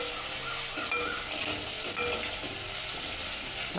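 Onions, tomato, chilli and curry leaves sizzling in hot oil in a clay pot as a steel spoon stirs them. The spoon knocks against the pot three times, about a second apart, each knock with a short ring.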